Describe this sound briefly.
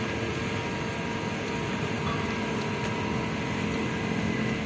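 Steady outdoor city background hum: an even low rumble with a few faint steady tones and no distinct events.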